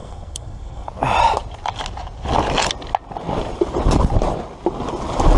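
Rustling and scraping of plastic tarps, sticks and brush being pushed past at close range, with scattered clicks and low thumps of handling, growing louder in the second half.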